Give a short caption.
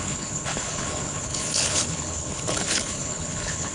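Low, steady rumble of a wood fire under a covered pan of boiling water, with a steady high-pitched insect drone. A few sharp clicks.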